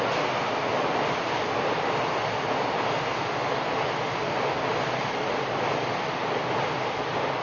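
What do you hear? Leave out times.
JR Freight container train hauled by an EF210 electric locomotive passing through a station: a loud, steady rumble and rattle of the wagons' wheels on the rails.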